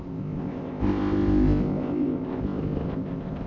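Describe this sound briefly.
Honda CRF450R's single-cylinder four-stroke engine under a riding motocross rider, revving up and dropping off again and again as the throttle is opened and closed through turns and jumps.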